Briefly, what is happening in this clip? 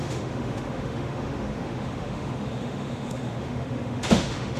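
Steady low room hum with a few faint clicks.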